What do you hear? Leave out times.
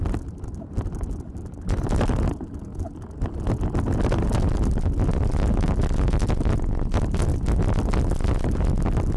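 Wind buffeting the microphone of a camera on a mountain bike riding along a dirt track, with a low rumble.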